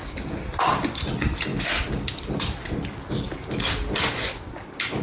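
Eating sounds of people eating with their hands: scattered short clicks and smacks of chewing and fingers picking food, the sharpest about half a second in.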